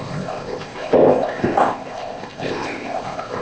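Metal kitchen utensils and spice containers clinking: three short clinks, the loudest about a second in and two more within the next second and a half.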